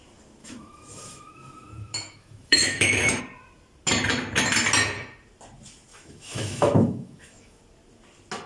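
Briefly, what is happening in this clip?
A spoon clinking and scraping against a glass bowl and a small jar while a green herb-and-garlic fish marinade is spooned into the jar. The knocks and clinks are irregular, with a few longer scrapes.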